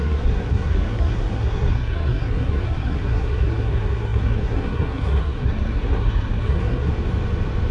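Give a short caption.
Steady low rumble with a constant, unchanging machine-like hum.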